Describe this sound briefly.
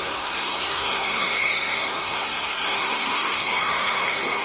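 Abrasive chop saw running with its cut-off disc grinding through a rusty steel bar: a steady harsh grinding with a motor whine that rises and falls in pitch again and again.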